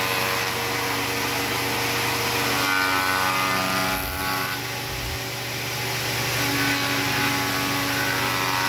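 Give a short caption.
Bench spindle moulder running, its cutter shaping the edge of wooden door parts as they are fed past by hand. The hum is steady, with its tone shifting a few times as the cutter's load changes.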